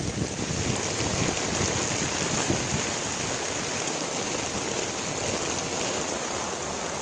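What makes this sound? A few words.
rain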